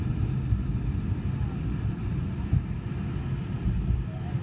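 Steady low cabin rumble of a Boeing 717 in its initial climb just after takeoff: the two rear-mounted Rolls-Royce BR715 turbofans and the rushing airflow, heard from a forward window seat.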